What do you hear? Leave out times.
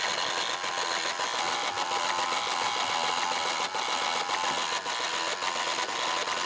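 Homemade relay sequencer running, its electromechanical relays switched by a 555-timer clock and clicking so fast that the clicks run together into a steady, even clatter.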